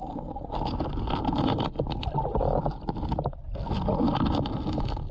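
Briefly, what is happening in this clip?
Gloved hand digging through creek-bed gravel, heard underwater: stones clicking and knocking together over churning water.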